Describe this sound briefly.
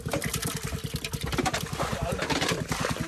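A small engine running steadily with an even, fast low chugging, with occasional splashes and squelches of hands working in wet mud.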